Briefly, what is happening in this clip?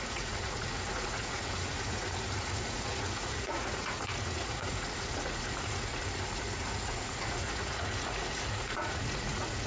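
Pork ribs bubbling and sizzling steadily in their reducing braising liquid in a stainless steel pot. A few sharp clicks of tongs against the ribs and pot are heard while the ribs are turned.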